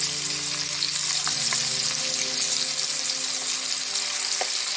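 Onion pakora batter deep-frying in a pan of hot oil: a steady bubbling sizzle.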